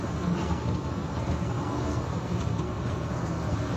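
Bus engine and tyre noise as a steady low rumble, heard from inside the moving bus.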